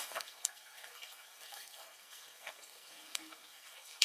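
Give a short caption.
Firewood crackling and popping in open stove fires, irregular sharp snaps.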